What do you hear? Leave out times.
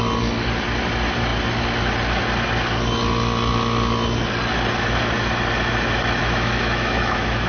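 Inficon Vortex Dual refrigerant recovery machine running steadily as it pumps refrigerant out of the rooftop unit's leaking circuit into a recovery tank, against a high-side pressure of about 300 psi.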